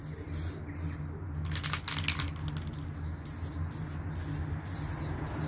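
Aerosol spray-paint can hissing in short bursts, the longest and loudest about one and a half seconds in, over a steady low hum.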